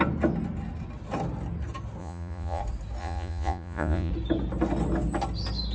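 Spark plug being tightened into a Villiers petrol engine with a plug spanner: scattered metal clicks and scrapes, with a short squeak about four and a half seconds in. A sleeve rubs close to the microphone.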